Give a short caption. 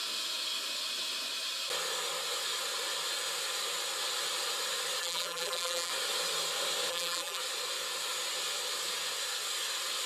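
Narrow-gauge steam locomotive standing still with a steady, loud hiss of escaping steam.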